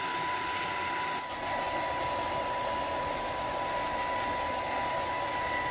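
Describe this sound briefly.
Handheld hair dryer blowing steadily on a dog's wet fur, a steady whine over the rush of air.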